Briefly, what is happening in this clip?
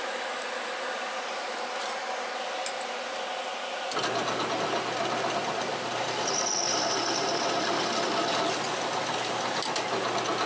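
Shop blower fan humming steadily while a bit is changed in a drill press chuck, with scattered light metal clicks and taps.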